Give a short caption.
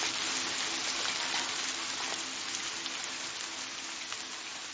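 Rain falling steadily.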